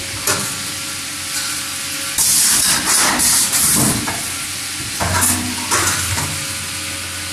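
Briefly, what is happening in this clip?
Dolzan D150 vertical form-fill-seal packaging machine running through its bagging cycle.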